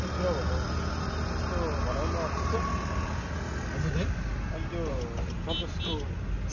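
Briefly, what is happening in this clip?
Steady low road and engine rumble inside a moving car's cabin, with voices talking over it.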